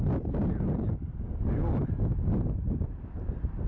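Wind buffeting the microphone: a loud low rumble that rises and falls with the gusts.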